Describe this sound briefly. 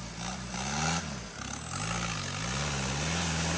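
Diesel engine of a modified Toyota off-road pickup revving hard again and again.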